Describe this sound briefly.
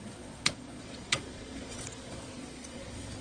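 Sharp plastic clicks and taps from cables and connectors being unplugged and handled on a desktop motherboard.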